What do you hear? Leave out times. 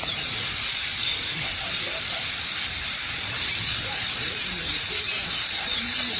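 Hundreds of starlings calling at once: a steady, dense chatter of many overlapping high squeaks and whistles.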